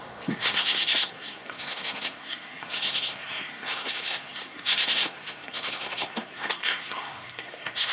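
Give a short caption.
Sliding compound miter saw running loud with a steady whine and a dust extractor, with three brief changes in its sound as it cuts a thin wooden panel.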